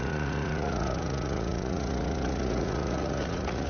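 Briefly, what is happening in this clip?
Gas-powered County Line log splitter's engine running steadily.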